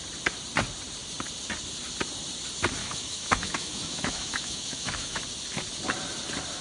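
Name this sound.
footsteps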